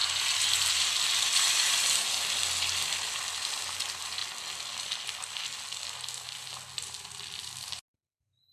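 Beaten egg with onion and green chili poured into hot oil in a frying pan, sizzling loudly as it hits. The sizzle slowly dies down, then cuts off suddenly near the end.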